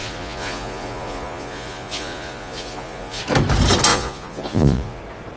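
A heavy steel cell door being opened: about three and a half seconds in, a loud rattle and scrape of the latch and door, then a single thud about a second later.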